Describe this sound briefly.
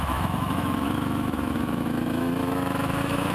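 Motorcycle engine running under way, its pitch rising and falling with the throttle throughout.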